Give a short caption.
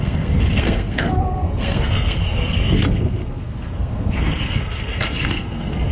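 Radio-controlled rock crawler truck driving over stones: its electric motor and drivetrain run under a heavy low rumble, and repeated sharp knocks and scrapes come from the tyres and chassis hitting rocks.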